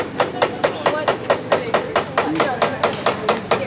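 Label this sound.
blacksmith hammer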